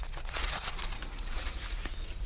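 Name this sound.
foil wrapper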